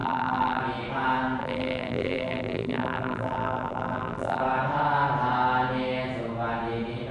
Luang Prabang, Wat Mai, Ceremony